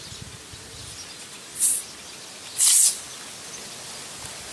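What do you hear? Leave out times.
Compressed air rushing out of an air-only plastic bottle rocket as it launches.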